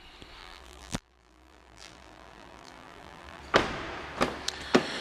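BMW X6 doors being worked: a sharp door click about a second in, then the loudest sound, a clunk and rustle as the rear door is opened, with two more knocks near the end.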